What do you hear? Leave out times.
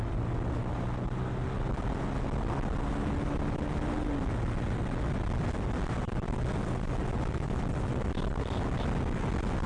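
Bajaj Pulsar 180's single-cylinder engine running steadily while under way.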